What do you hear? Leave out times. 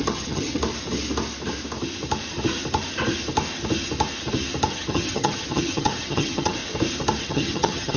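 Stuart model beam engine running steadily: an even, rapid rhythm of mechanical clicks from its moving parts over a constant hiss.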